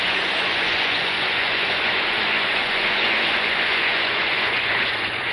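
A loud, steady rushing noise with no pitch, starting abruptly and dropping away near the end, over a faint low hum.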